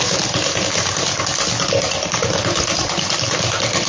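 Wire whisk beating eggs and sugar in a glass bowl: a fast, even run of clicks as the wires strike the glass.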